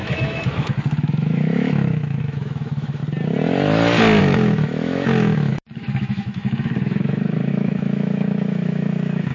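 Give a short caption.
United 100 motorcycle's 100cc four-stroke single-cylinder engine running through a newly fitted SC Project-style aftermarket silencer.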